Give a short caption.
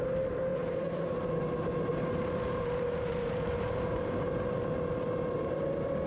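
FPV racing quadcopter's brushless motors and propellers whining steadily in flight, heard from on board over rushing air.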